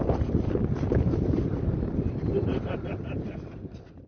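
Wind buffeting the phone's microphone: a steady low rumble that fades out near the end.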